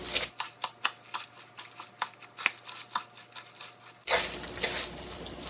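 Wooden chopsticks tossing a dressed seaweed and cabbage salad in a plastic mixing bowl: irregular light clicks and taps against the bowl, several a second, with a soft rustle of the leaves.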